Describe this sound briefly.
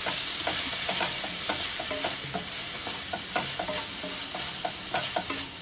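Onion-tomato masala sizzling in a metal kadai.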